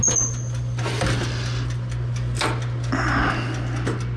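A few sharp clicks and knocks from things being handled, over a steady low hum.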